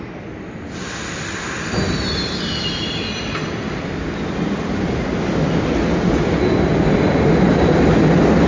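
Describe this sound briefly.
R62A New York subway cars running through a station, with a steady rumble of steel wheels on rail and short high wheel squeals.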